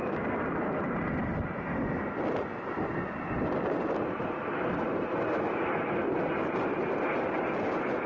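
Ilyushin Il-76 military transport's four turbofan engines in flight during a paratroop drop: a loud, steady rumble with a faint high whine.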